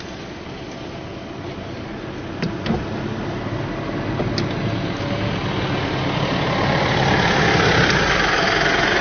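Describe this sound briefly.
Motor vehicles on a paved road.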